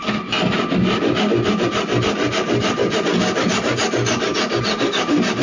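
A tool scraping rapidly and rhythmically on wood, about seven strokes a second, stopping abruptly near the end.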